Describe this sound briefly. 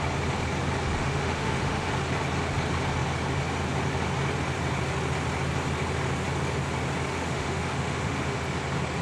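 Kiha 35-series diesel railcars (Kiha 38 and Kiha 30) running at low speed, with a steady diesel engine hum.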